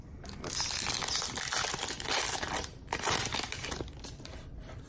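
A Panini Fortnite trading-card booster pack's plastic wrapper being torn open and crinkled by hand. The crackling starts about a second in and lasts about three seconds before dying away.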